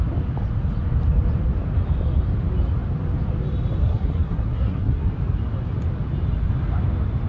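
Steady outdoor background noise: a low rumble with a hiss over it.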